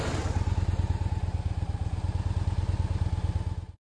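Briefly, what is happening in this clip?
Motorcycle engine running with a rapid, low pulsing beat.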